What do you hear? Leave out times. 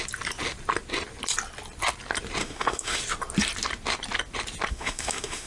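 Close-miked crunching and chewing of chocolate-covered potato chips.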